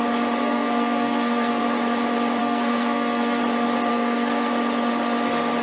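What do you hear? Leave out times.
Metal lathe running with a steady whine from its motor and gearing.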